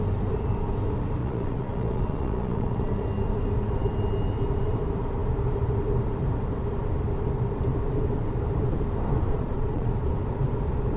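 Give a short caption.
Running noise of a JR Hokkaido 733 series electric multiple unit: a steady rumble of wheels on the rails with a humming tone.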